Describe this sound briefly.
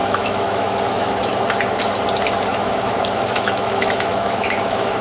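Egg rolls frying in shallow oil in a frying pan: a steady sizzle and bubbling, with scattered small crackles and pops, over a steady low hum.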